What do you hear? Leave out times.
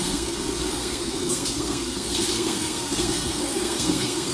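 Shower running: a steady, even spray of water.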